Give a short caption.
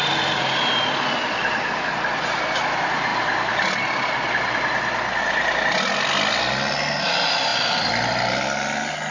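Heavy vehicle engine sounds, edited together in pieces.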